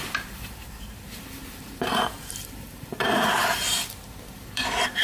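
Frying pan knocking against a ceramic bowl and a spatula scraping fried onions out of the pan. A few short clinks come first, then a longer scraping rush in the middle, and ringing clinks near the end.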